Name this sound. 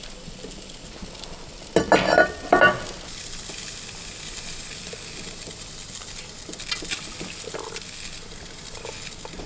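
cookware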